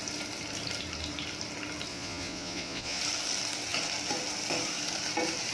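Sliced onions sizzling in hot oil in a pressure cooker, a steady hiss that grows louder about halfway through, with a metal spoon stirring and scraping against the pot a few times. The sound cuts off suddenly near the end.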